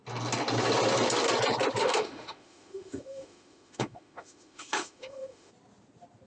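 Sewing machine running, stitching a seam for about two seconds and then stopping. A couple of short, sharp clicks follow.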